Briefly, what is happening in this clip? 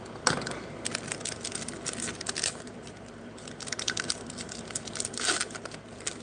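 Plastic wrapper of a Bowman Platinum baseball card pack crinkling as it is handled and pulled open. It comes in irregular bursts.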